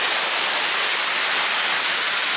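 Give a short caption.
Mountain stream rushing down a small rocky cascade in a steady loud rush.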